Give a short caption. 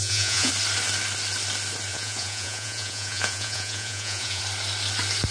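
Turmeric-and-salt-coated chicken pieces hitting hot oil in an aluminium pot.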